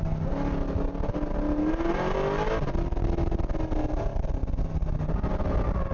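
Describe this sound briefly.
GM LS7 7.0-litre V8 heard from on board the car under hard driving.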